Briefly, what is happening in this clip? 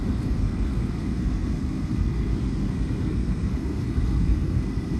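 Steady low rumble of a Boeing 757-300's Rolls-Royce RB211 turbofan engines running at an even power, with a faint steady high whine over it.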